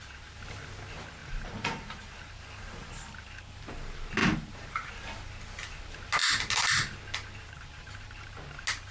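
A long-nosed utility lighter clicked to light, two sharp snaps close together past the middle, with a fainter knock before and a small click near the end.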